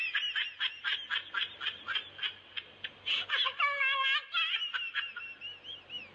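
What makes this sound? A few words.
puppy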